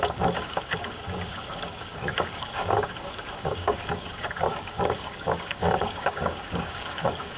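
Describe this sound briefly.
Racing canoe being paddled hard.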